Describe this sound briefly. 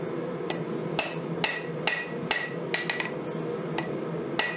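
Hand-hammer blows on a red-hot steel knife blank lying on a chain-wrapped 132-pound Vevor anvil, drawing out the blade. The strikes come a few at a time early on.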